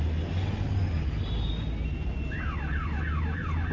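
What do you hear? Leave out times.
Steady low engine rumble of road traffic, with thin high tones coming and going.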